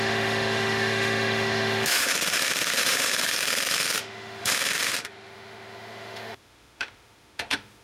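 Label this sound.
impact wrench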